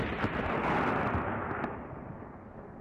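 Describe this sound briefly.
Hunting dogs baying.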